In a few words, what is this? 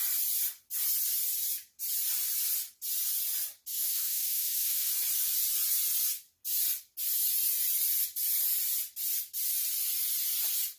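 aerosol can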